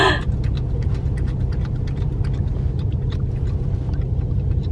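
French bulldog licking whipped cream from a small cup, heard as a run of quick wet ticks and clicks, over a steady low rumble inside a car. A short rustling burst right at the start.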